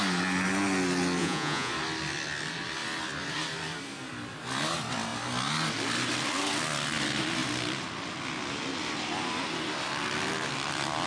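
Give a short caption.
Motocross dirt bike engines revving hard and falling off as riders race past, the pitch rising and falling through gear changes.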